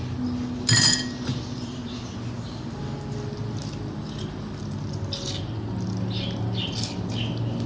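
A sharp clink about half a second in, then faint wet squelching and ticking as a lemon is squeezed by hand over a bowl.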